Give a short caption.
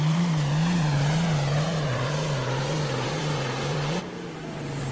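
Turbocharged International Harvester diesel pulling tractor (Altered Farm class, 466 cubic inch with a Borg Warner S300 turbo) making a full pull against the sled.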